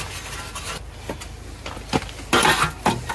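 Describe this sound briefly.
Pomoly Taicosa tent wood stove being handled and set up by gloved hands: irregular metal clanks, knocks and scrapes.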